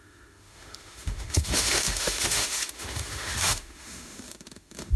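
Paper documents being handled: rustling and crinkling in irregular bursts from about a second in, then a single thump near the end.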